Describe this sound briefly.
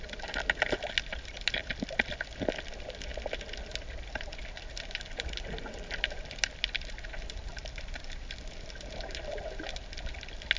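Underwater sound picked up by a submerged camera.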